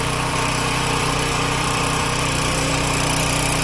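Champion 7000-watt open-frame generator (model 100155) running at a steady, even speed, carrying a light load of two 250-watt bulbs.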